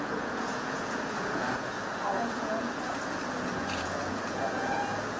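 Indistinct chatter of several people over a steady background hiss, with no single voice standing out.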